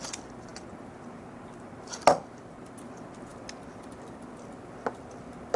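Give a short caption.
Scattered clicks and taps of typing on a laptop keyboard over a steady room hum.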